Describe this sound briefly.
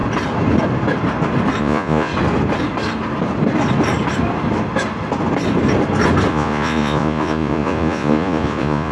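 Passenger train running steadily at speed, heard from an open coach door: a continuous rumble of wheels on track with frequent clicks as the wheels pass over rail joints.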